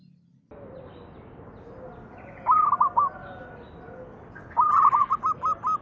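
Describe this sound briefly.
Zebra dove (perkutut) singing.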